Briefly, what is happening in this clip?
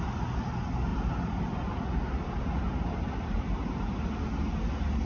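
Steady outdoor background noise.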